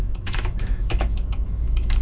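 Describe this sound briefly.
Typing on a computer keyboard: irregular bursts of keystrokes.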